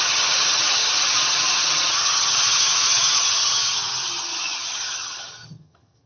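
Angle grinder with a knotted wire cup brush scouring paint off a cast steel anvil: a loud, steady hiss of the wire on metal over the motor's hum. About four seconds in the grinder comes off the work and winds down, its pitch falling until it stops about six seconds in.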